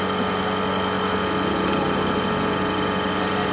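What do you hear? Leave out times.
Steady mechanical hum of an OCA vacuum laminator's pump running, with a few scattered clicks and knocks from handling.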